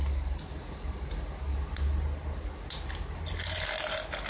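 Water poured from a plastic bottle splashes into the tester's plastic container, after two sharp clicks. Just before the end, the tester's piezo buzzer starts a steady high-pitched buzz as the water conducts between its two electrodes.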